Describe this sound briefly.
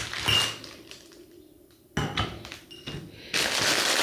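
Small glass jars and bottles clinking and knocking together while cellophane and plastic food wrappers rustle and crinkle, as hands sort through a wicker basket of packaged snacks.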